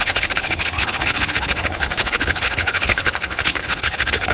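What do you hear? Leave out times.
A piece of apple being grated on a small flat metal hand grater: faint, steady scratching of the fruit against the grater's teeth.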